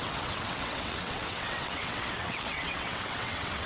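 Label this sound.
bird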